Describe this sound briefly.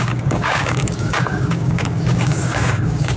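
Hands crumbling and dropping gritty sand mixed with small gravel in a tub: a run of sharp crunching clicks as grains and pebbles fall and knock together.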